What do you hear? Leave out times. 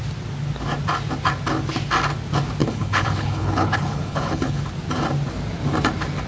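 A coin scraping the latex coating off a $20 Gold Rush scratch-off lottery ticket in quick, uneven strokes, faint, over a low steady hum.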